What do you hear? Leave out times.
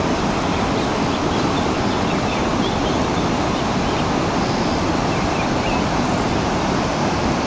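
Steady rushing roar of a muddy mountain river in spate, even and unbroken.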